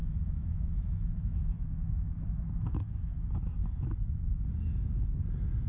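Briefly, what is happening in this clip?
Wind buffeting the microphone, a loud, unsteady low rumble throughout.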